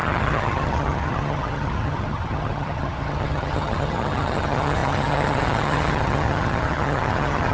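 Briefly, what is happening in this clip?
Car driving in city traffic.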